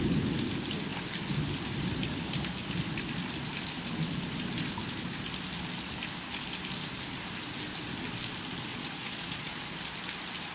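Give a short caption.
Steady rain falling.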